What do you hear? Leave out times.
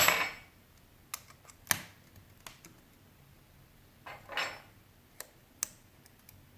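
Scattered small clicks and taps of a metal pry tool and fingers working on the internals of an opened Sony Xperia Z5 Compact smartphone.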